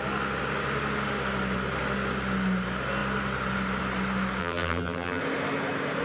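Caterpillar tracked excavator's diesel engine running steadily under load as the arm digs mud from flood water, its note changing about four and a half seconds in.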